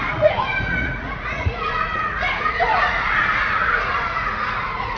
Rue Waldeck Rousseau, Chambéry, France - Cour d'école
Près de la cour de récréation de l'école primaire Waldeck Rousseau beaucoup de cris d'enfants comme toujours dans ces lieux.
France métropolitaine, France, 6 October, ~16:00